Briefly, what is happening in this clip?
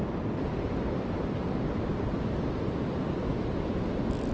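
Steady rush of fast-flowing river water below a dam.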